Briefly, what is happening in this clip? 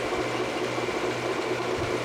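Stepper motors of a half-scale Printrbot Simple 3D printer humming as it prints a small gear, a low hum that stops and starts in short repeated moves.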